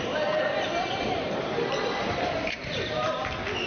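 Badminton play in a gymnasium: racket strikes on the shuttlecock and footfalls on the court floor, a few sharp clicks, over the echoing chatter of many voices in the hall.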